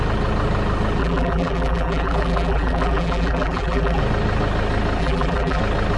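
Vehicle engine idling: a steady, even low hum.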